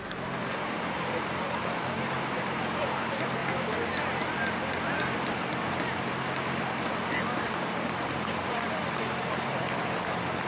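Crowd of spectators cheering and shouting along the course, over a steady low engine hum.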